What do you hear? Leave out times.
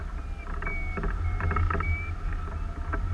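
Airflow rushing and buffeting over the camera microphone on a hang glider in flight, a steady rumbling rush with faint whistling tones above it.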